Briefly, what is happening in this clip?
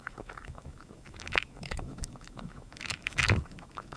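A cat crunching and chewing dry kibble, close-miked: irregular sharp crunches that come in spells with short pauses between.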